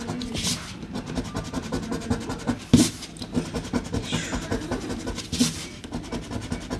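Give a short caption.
Scratch-off lottery ticket being scratched: quick, steady scraping of the silver coating off the card, with a few sharper strokes standing out along the way.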